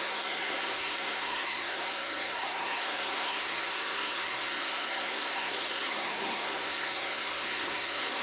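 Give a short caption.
Roomba robot vacuum running across a tiled floor: a steady whir of its vacuum motor and brushes, with a few steady humming tones.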